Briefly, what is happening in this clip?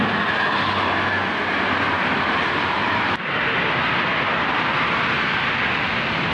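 Highway traffic noise: a coach bus passing close at speed, its engine and tyre noise strongest early.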